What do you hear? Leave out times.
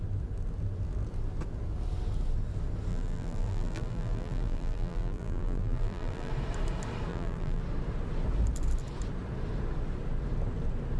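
Car driving, heard from inside the cabin: a steady low rumble of engine and tyres on the road.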